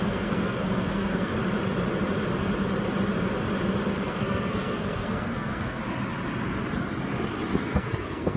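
Steady hum of an Acura RDX running, heard from inside the cabin. A few knocks and clicks come near the end as the door is opened.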